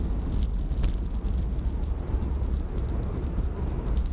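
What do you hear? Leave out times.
Wind rushing over the microphone of a camera on a Giant Fastroad Advance 1 road bike descending fast downhill: a steady heavy rumble, with tyre noise on the asphalt and scattered light clicks and rattles.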